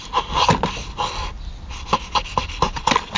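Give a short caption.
Blade of a TOPS CUMA Kage short sword shaving thin curls off a fatwood stick, with a quick, irregular run of sharp ticks and scrapes as the edge cuts through and strikes the wooden board beneath.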